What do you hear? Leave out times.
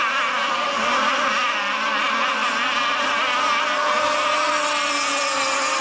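Gas-powered radio-controlled racing boats running flat out, their small two-stroke engines making a steady, high-pitched buzz whose pitch wavers up and down as the boats pass and turn.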